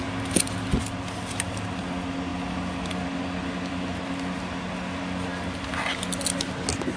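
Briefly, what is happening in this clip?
Small metal clicks and clinks of locking pliers working a hose clamp onto a fuel line.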